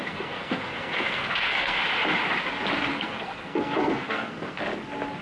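Water splashing and lapping around a small wooden rowing boat as it is brought in alongside, with a few separate splashes or knocks about every second and a half.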